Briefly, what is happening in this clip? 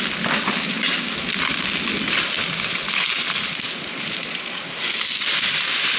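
Wood campfire crackling with sharp pops, with food sizzling on a wire grill grate over the flames.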